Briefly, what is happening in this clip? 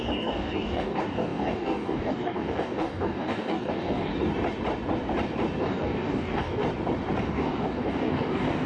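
LHB passenger coaches passing close by at speed, their steel wheels clattering rapidly and steadily over rail joints.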